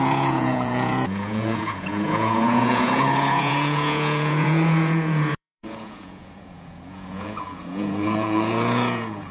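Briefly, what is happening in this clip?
Competition car's engine revving hard, rising and falling in pitch again and again as it is driven flat out through tight turns, with tyres squealing and skidding on the asphalt.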